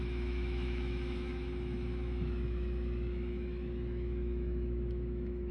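Unmanned aircraft's engine and propeller running: a steady hum with a strong low rumble and a hiss that sweeps in pitch about halfway through.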